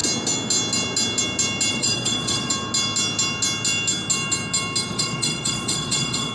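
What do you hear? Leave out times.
Railroad grade-crossing bell ringing in a quick, even rhythm of strikes, each with a bright metallic ring. It signals that the crossing is active for an approaching train.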